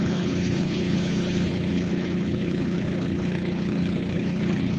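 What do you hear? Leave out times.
Engine-driven water pump running steadily while pushing a water jet from a hose, with a steady hiss over the engine note.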